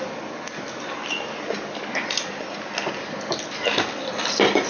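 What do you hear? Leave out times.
Eating by hand from a stainless steel plate: fingers scraping and mixing curry against the metal, with wet mouth sounds of chewing and finger licking. Scattered sharp clicks and ticks run through it.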